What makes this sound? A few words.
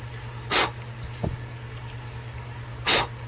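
blowing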